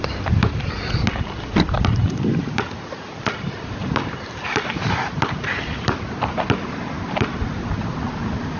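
Basketball dribbled on a hard outdoor court: about a dozen sharp bounces, roughly one and a half a second, that stop near the end as the ball is gathered.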